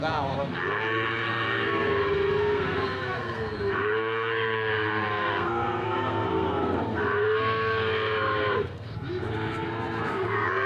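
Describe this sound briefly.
Calves mooing (bawling) again and again, one call hard on another and often overlapping, from several animals at once.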